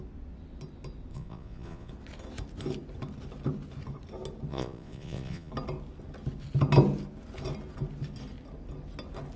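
Small metal clinks, taps and scrapes as the rusty cast-iron parts of a mechanical coin bank's eye mechanism are handled and worked apart, with a louder clatter about two-thirds of the way through.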